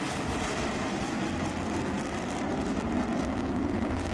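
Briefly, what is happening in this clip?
Jet engine noise of a USAF F-16 fighter flying overhead in a climb.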